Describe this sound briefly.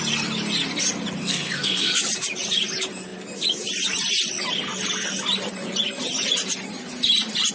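Budgerigars chirping and chattering, many calls overlapping.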